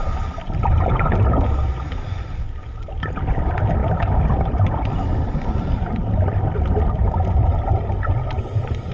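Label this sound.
underwater water noise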